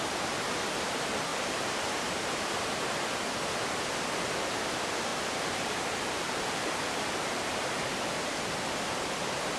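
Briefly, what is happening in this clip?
Victoria Falls.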